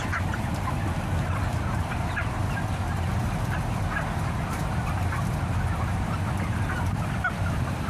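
A large flock of broiler chickens giving many short, scattered calls over a steady low rumble.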